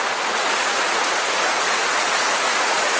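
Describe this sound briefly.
Mountain stream rushing over rocks, a loud steady rush of rapids.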